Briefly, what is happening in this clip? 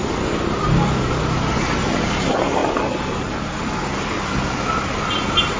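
Road noise from a motorcycle riding in highway traffic: a steady rush of engine and road noise, with other vehicles passing.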